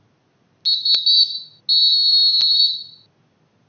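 Two loud, high-pitched whistle blasts in quick succession, the second a little longer than the first.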